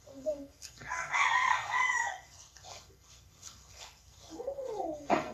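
A rooster crowing once, about half a second in, a loud call lasting about a second and a half.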